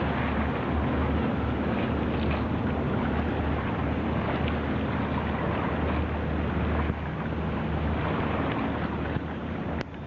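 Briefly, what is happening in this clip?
A boat's engine running steadily with a low hum, under a constant rush of wind and water, heard from aboard the moving boat.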